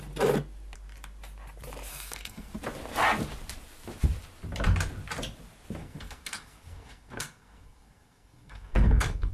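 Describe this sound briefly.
Gear being handled and packed into a canvas shoulder bag on a desk: a long series of separate clicks, knocks and thunks, with a few longer rasping zip sounds.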